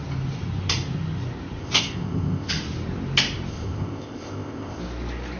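Butcher's knife working through a hanging goat carcass to take off a large cut, with four sharp clicks of blade on bone and joint over about two and a half seconds. A low steady hum runs underneath.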